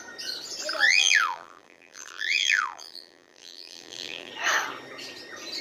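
Bird calling loudly: two calls about a second and a half apart, each sweeping up and then down in pitch, then a shorter, harsher call near the end.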